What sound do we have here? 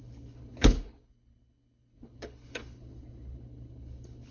Sound effects > Objects / House appliances
DOORAppl-Samsung Galaxy Smartphone, CU Freezer, Large, Open, Close Nicholas Judy TDC
A large indoor freezer door opening and closing.
close, large, freezer, foley, indoor, open